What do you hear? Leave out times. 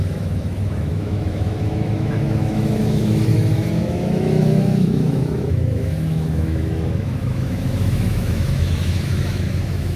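A stream of motorcycles riding past among car traffic, engines running loud.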